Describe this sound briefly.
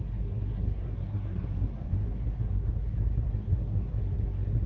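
Steady low rumble of engine and tyre noise heard inside the cabin of a moving car.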